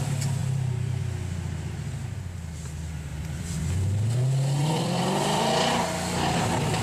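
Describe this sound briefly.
Mercedes C63 AMG Black Series 6.2-litre V8 with IPE exhaust, heard from inside the cabin while driving.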